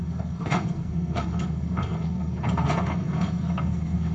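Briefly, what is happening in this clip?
Tata Hitachi excavator's diesel engine running steadily while its hydraulic rock breaker hammers against rock in several short bursts of rapid blows.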